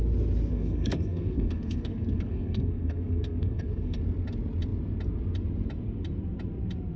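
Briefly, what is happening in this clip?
Car driving, heard from inside the cabin: a steady low engine and road rumble with small clicks and rattles throughout.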